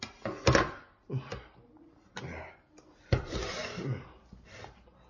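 A paper plate and a bowl of soup being handled on a tabletop as the bowl is set down onto the plate: several knocks and scraping rubs, the loudest under a second in and about three and a half seconds in.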